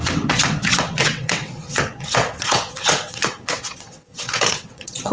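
A deck of tarot cards being shuffled by hand, overhand, giving a run of quick, irregular card slaps about three or four a second, with a brief pause about three and a half seconds in.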